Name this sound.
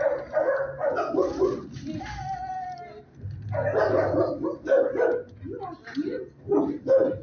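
dog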